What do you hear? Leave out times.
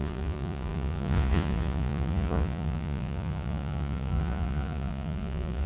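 Toronto subway T-1 train (Bombardier, VVVF inverter control), heard from inside the car, slowing into a station: heavy wheel-on-rail rumble with a few rail-joint knocks gradually eases.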